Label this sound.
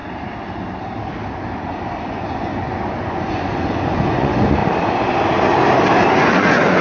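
steam locomotive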